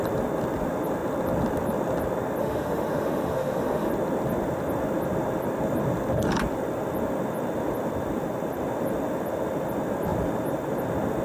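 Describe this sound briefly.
Steady road and engine noise heard from inside a car cruising on a highway.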